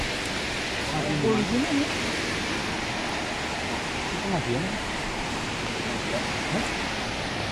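Steady rushing of flowing floodwater, with faint voices talking briefly a few times.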